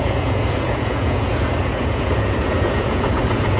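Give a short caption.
A train rolling by on the rails.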